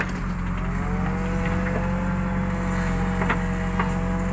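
JCB backhoe loader's diesel engine running steadily under load, with a hydraulic whine that rises about half a second in and holds as the backhoe arm digs. A few short knocks of the bucket against soil and stones.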